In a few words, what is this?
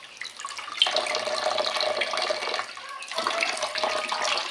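water tap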